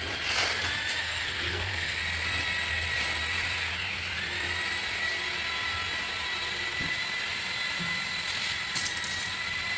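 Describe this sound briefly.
A power tool whines steadily, its pitch dipping briefly a few times.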